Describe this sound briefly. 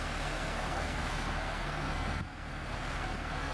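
Water pouring from a water truck's rear spray bar onto gravel, a steady hiss.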